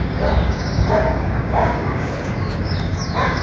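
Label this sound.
dog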